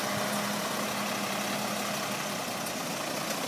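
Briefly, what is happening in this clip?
Iveco heavy truck's diesel engine running steadily at low revs as the truck creeps through a manoeuvre.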